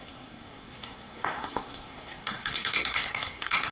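Steel spoon clinking against a small glass bowl while stirring milk powder into milk. It is near silent at first, with one tap about one and a half seconds in, then a quick run of clinks near the end.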